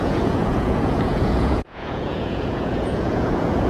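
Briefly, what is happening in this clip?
Steady rush of surf and wind on the microphone.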